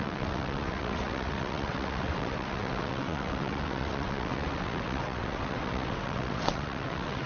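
Steady rushing of a nearby mountain stream, with one sharp click about six and a half seconds in.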